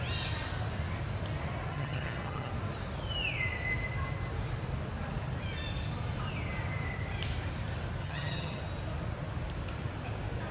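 Forest ambience: a steady low rumble with a few short high chirps, and twice a high call that falls in pitch and then holds its note briefly.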